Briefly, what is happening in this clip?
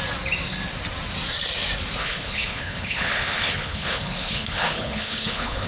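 Insects drone with one steady, high-pitched buzz. A few brief, soft rustles break in now and then.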